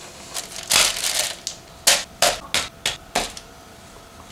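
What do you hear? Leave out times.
Kitchen handling sounds in a glass mixing bowl.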